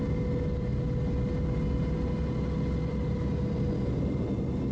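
Aircraft engine noise heard from inside the cabin: a steady low rumble with a constant whine.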